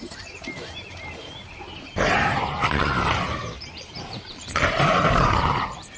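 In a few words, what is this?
big cat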